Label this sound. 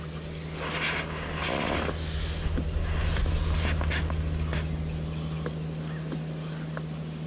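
boat motor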